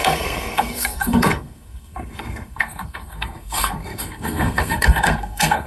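A few sharp plastic clicks with handling noise, spaced a second or more apart, as a wire connector is worked into the socket of a Resideo millivolt gas valve on a water heater.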